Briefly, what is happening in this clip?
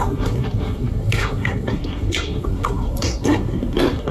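A person eating close to the microphone.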